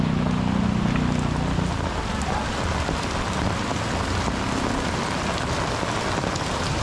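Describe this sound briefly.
Heavy rain falling on a flooded street, a steady dense hiss.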